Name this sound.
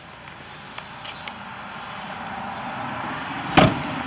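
car door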